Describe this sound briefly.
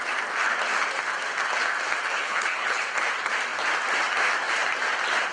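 Large concert-hall audience applauding steadily right after the final chord of a piano concerto: dense, even clapping with no letup.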